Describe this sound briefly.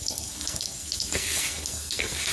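Hot desi ghee sizzling faintly with scattered small crackles under a mound of wheat flour just poured into it, as the flour starts to fry.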